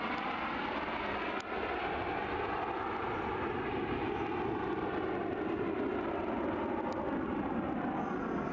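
Nine CT-114 Tutor jets flying overhead in close formation: a steady jet rumble and hiss with a slowly sweeping, phasing whoosh as they pass.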